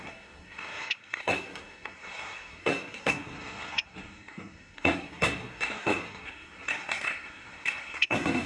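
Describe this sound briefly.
Fireworks going off in many places at once: repeated sharp bangs, each trailing off in an echo, over a background of more distant pops and crackles.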